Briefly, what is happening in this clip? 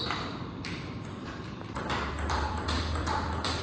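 Table tennis rallies: the ball clicking quickly back and forth off the rubber bats and the table.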